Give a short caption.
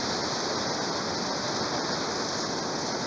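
Torrential rain pouring down on garden plants and the ground, a steady, dense hiss of water that does not let up.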